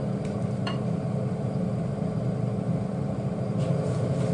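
Steady hum of a kitchen fan running, with one light tap about a second in as a saucepan touches a bowl while curry is poured.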